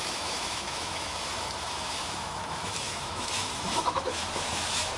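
Dry hay rustling as the top flake is pulled off a baled hay stack held in a slow-feed hay net, with a few light scrapes near the end.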